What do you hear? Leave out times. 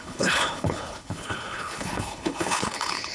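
Irregular light clicks and taps of fingers and needle-nose pliers working on the clutch pedal assembly and its assist spring.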